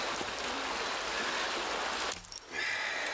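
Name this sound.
wood splitting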